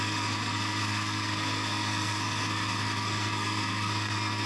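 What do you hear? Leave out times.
Vehicle engine running steadily while driving along a road.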